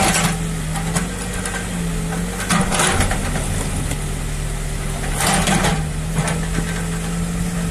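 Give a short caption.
Backhoe loader's diesel engine running, its note rising and dropping as the hydraulics work, with repeated short clanks and scrapes of the bucket on broken asphalt slabs.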